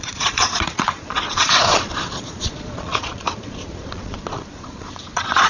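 Toy car packaging being opened by hand: crinkling, crunching and tearing of plastic and card in short bursts with small clicks, the loudest burst near the end.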